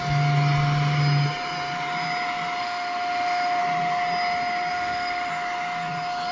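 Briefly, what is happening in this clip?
Brigii M1 cordless handheld vacuum running steadily with a high motor whine and rushing air as its narrow nozzle sucks crumbs and dust from between the keys of a laptop keyboard.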